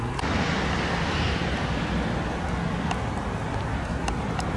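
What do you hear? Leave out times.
Outdoor street ambience.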